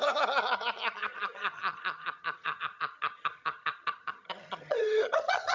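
A child laughing in a long giggling fit: a quick, even run of ha-ha pulses, about six a second, getting louder about five seconds in.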